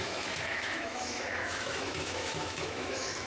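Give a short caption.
Pigeons shuffling on the floor of a small box: irregular light taps and scuffs of their feet, with a few soft thumps.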